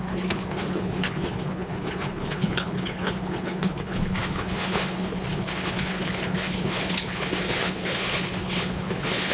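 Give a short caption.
Close-miked chewing and crunching of a burger, a run of many small crackly bites and mouth sounds. Underneath, the air conditioning runs with a steady low hum.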